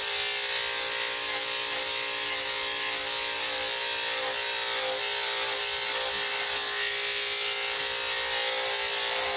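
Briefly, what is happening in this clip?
Corded electric dog-grooming clippers running with a steady, unchanging hum as they shave a heavily matted coat down short.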